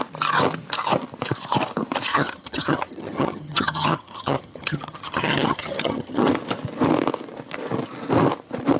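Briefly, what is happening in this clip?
A person biting and chewing crushed ice close to the microphone.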